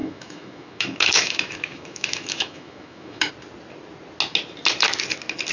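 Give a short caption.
Sticky slime being peeled and pressed out of a plastic ice-cube mould by hand. It comes in irregular bursts of crackly, sticky clicking with short quiet gaps between them.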